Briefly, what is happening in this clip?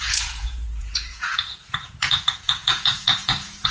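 Coloured pencil scratching back and forth on a bauble as it is shaded in.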